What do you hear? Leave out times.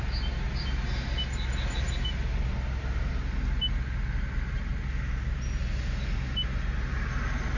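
Low steady hum of a stopped car idling, heard from inside the cabin.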